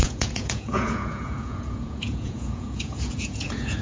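A quick run of four sharp metal clicks from crocodile-clip test leads snapping onto the pins of a car's radiator fan connector. A faint, slowly falling whine follows.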